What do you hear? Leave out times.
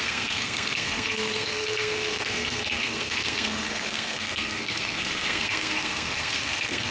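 Meatballs sizzling and crackling as they shallow-fry in hot oil in a frying pan.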